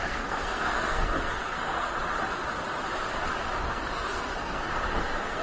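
Whitewater rapids rushing and churning around an inflatable raft: a steady, dense wash of water noise that surges about a second in.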